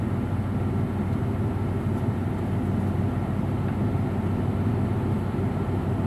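Parked vehicle's engine idling, a steady low hum with no change in pitch.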